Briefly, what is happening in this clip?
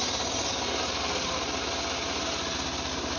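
Homemade srekel sawmill running steadily with its saw blade ripping through a teak log. The rasping cut noise swells and eases several times as the log is pushed through the blade.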